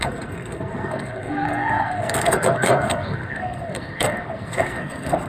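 Sharp scraping clicks of climbing perch being scaled and cut against a curved bonti blade, the strongest cluster about two and a half seconds in. Bird calls sound in the background.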